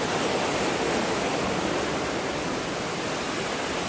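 Steady rushing of falling water from a nearby waterfall, an even wash of sound with no breaks.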